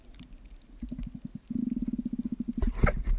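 Muffled underwater sound picked up by a GoPro in its waterproof housing while snorkelling. A rapid, low pulsing buzz runs for about a second from one and a half seconds in, followed by a few louder splashy knocks near the end.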